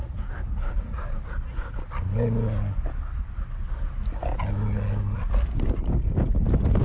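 Huskies playing: two short, low vocalizations a couple of seconds apart. From about six seconds in, a loud rushing and scuffling noise of wind and movement on a camera carried on the dog's back.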